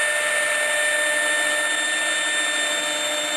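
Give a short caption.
CNC router spindle running and its bit cutting a groove in an MDF board.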